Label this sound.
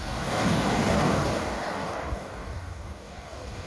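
ocean waves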